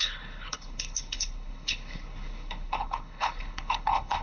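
Irregular light clicks and taps of small hard parts being handled: a screwdriver and small screws picked up and set down.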